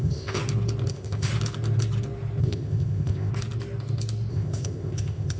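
Plain flour poured and shaken from its package into a stainless steel mixing bowl on a kitchen scale: soft hissing pours among many quick light ticks and rustles, over a steady low hum.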